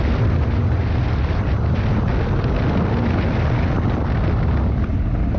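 Off-road vehicle driving fast on a dirt track: a steady engine drone mixed with heavy wind rumble on the microphone.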